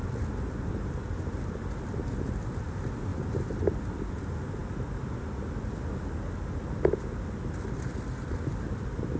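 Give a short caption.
Steady low rumble of a car heard from inside its cabin.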